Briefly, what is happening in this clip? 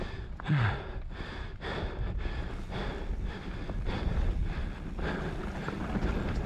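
Mountain bike ridden fast down a rough enduro trail: steady wind rush with the bike clattering over the ground, and the rider breathing hard.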